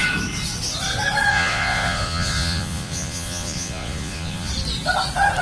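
Birds chirping and calling, with a louder run of calls near the end.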